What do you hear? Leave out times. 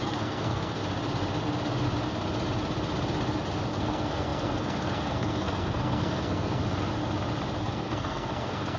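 Platina cotton gin running steadily, its electric motor and belt-driven rollers making a continuous mechanical drone as the machine gins cotton.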